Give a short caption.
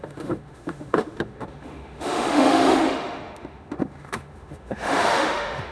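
Light plastic clicks and knocks as the air filter and plastic airbox lid are handled and seated on an Isuzu D-Max's air intake.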